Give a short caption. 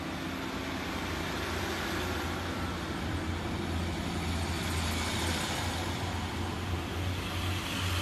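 Northern Class 150 diesel multiple unit pulling out of the station.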